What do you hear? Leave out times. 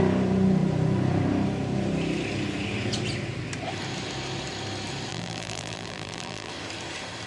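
Engine running.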